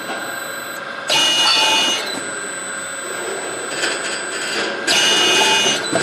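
Industrial dough feeding and dosing machine running, with a steady high electric whine from its drives. A louder burst of machine noise starts suddenly about a second in and again about four and a half seconds in, as the dosing unit cycles and drops a portion of dough.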